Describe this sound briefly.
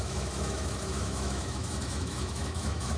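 Freshly built stroker V8 in a C6 Corvette on its first start.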